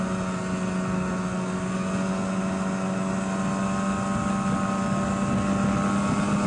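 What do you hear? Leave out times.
Snowmobile engine running steadily at cruising speed, loud, its pitch dipping and rising slightly now and then.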